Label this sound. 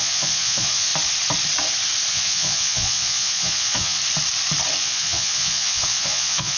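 wok frying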